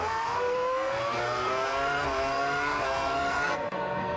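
A motor vehicle's engine accelerating, its pitch climbing steadily, with two brief hitches about halfway through.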